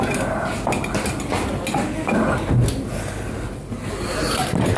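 Handling noise: a string of light clicks and knocks from small hard objects being moved about, over the rustle of a phone rubbing against clothing and hair, with a louder pair of knocks near the end.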